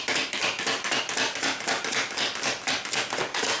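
A tarot deck being shuffled by hand: a quick, steady run of soft card slaps, several a second.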